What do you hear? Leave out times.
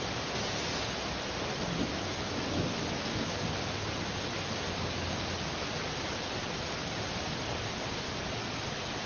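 Steady rain hissing through a thunderstorm.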